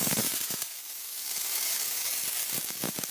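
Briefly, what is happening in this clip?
Miniature Tesla magnifying transmitter throwing high-voltage sparks from its can topload to a hand-held wire: a continuous loud crackling hiss of streamer breakout.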